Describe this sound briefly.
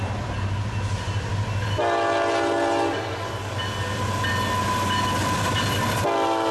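Diesel freight locomotive's air horn blowing a long chord over the low rumble of the engines and the clatter of the train.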